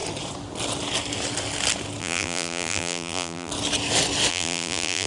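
Dry, crisp hosta leaves rustling, crackling and tearing as gloved hands pull the dead growth out of the plant, with about half a dozen sharp snaps at uneven spacing.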